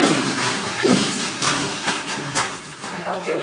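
Thuds and knocks of a staged fight rehearsal: blows landing on a round wooden shield, with scuffling and short vocal grunts.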